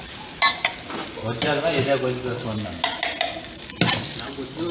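Stainless-steel cooking vessels and utensils clinking sharply, twice about half a second in and three times in quick succession near three seconds, over a steady hiss while rice is stirred and mixed in a steel pan.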